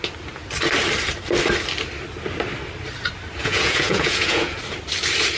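Cardboard advent calendar box being handled and opened: rustling and scraping of card and paper, with several sharp clicks and knocks, the loudest about one and a half seconds in.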